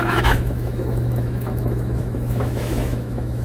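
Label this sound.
stirring spoon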